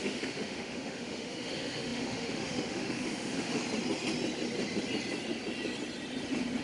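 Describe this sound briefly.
Double-stack container well cars of a freight train rolling past close by: a steady rumble of wheels on rail with continuous clickety-clack.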